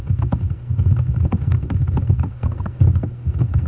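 Typing on a computer keyboard: a quick, irregular run of keystrokes over a steady low electrical hum.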